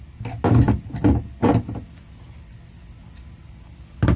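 Knocks and clunks of hand tools being handled and set down on a rubber-matted workbench, among them a small brass machinist's hammer: a few quick taps about half a second to two seconds in, and a louder clunk near the end.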